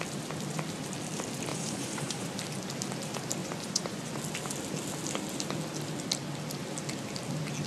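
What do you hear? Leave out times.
A cat licking and chewing wet canned tuna.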